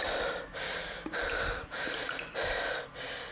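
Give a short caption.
A person panting hard.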